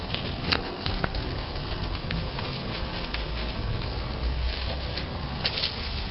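Scattered faint crackles and ticks of an animal moving through leaf litter close to a trail camera, over the camera microphone's steady hiss and low hum. The ticks bunch together about half a second in and again near the end.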